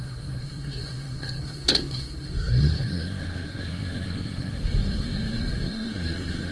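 Aerial ladder fire truck's engine idling. After a sharp click about one and a half seconds in, it speeds up and holds a higher steady speed, with a faint whine over it.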